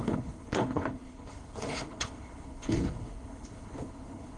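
Handling noise from swapping a car's engine air filter: a few sharp plastic knocks and clatters, the loudest right at the start and just under a second in, then rustling around two seconds and a duller thump about three seconds in.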